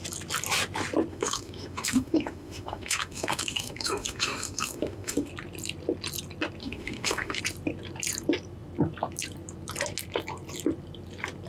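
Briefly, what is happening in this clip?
Close-up eating sounds from a Cajun seafood boil: many quick crunches, bites and wet chewing.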